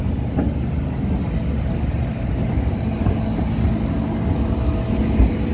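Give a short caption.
Road-rail excavator's diesel engine running as it travels along the track over the level crossing.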